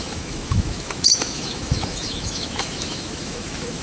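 A bird gives one short, high-pitched chirp about a second in, over a quiet background with a few faint ticks.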